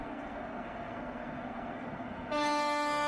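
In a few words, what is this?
train horn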